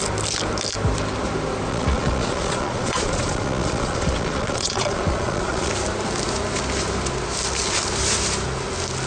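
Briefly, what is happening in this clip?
Honeybees buzzing steadily around an open hive.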